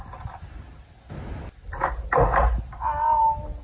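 Skateboard clattering against a concrete driveway about two seconds in: a few hard, quick knocks. Just after comes a short pitched voice.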